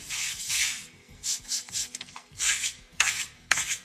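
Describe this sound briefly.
Stainless steel trowel scraping over leather-hard American Clay Porcelina plaster in quick, irregular compression strokes, a hissing scrape with each pass. The steel is wearing against the clay as it works, leaving grey steel burn on the white finish.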